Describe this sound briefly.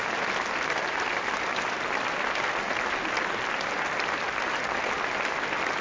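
A large audience in a concert hall applauding.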